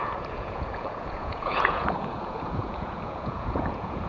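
River water sloshing and lapping right at the microphone as a swimmer moves neck-deep in a fast-flowing river, with a brief louder splash about two seconds in.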